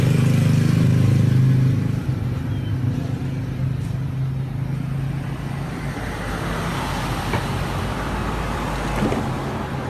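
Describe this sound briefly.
A motor vehicle engine running steadily.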